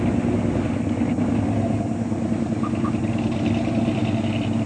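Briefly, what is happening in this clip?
Hot rod engines rumbling steadily as the street rods cruise slowly past at low speed.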